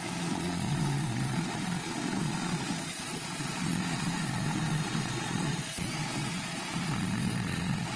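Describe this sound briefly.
Ridgid 18-volt cordless drill running steadily as its bit grinds a pilot hole into a stucco wall.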